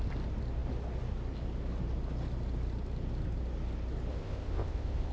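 Steady low drone of a fishing boat's engine running, with wind and sea noise.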